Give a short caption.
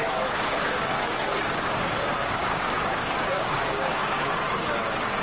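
Steady running noise of a slow-moving vehicle heard from inside its cabin, with indistinct talk mixed in.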